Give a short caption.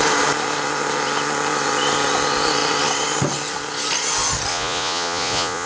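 HPI Savage XL nitro engine idling steadily on its break-in tank. Over it, the whirr of a small electric RC car's motor rises and falls several times as the car accelerates and slows on the road.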